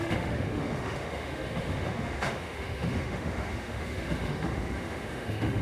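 Container wagons of a freight train rolling past close by: a steady rumble of steel wheels on rail, broken by irregular sharp clacks as the wheels cross rail joints.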